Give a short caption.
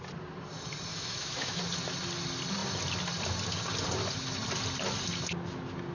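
Plastic wrap crinkling and rustling as a supermarket tray of meat is unwrapped.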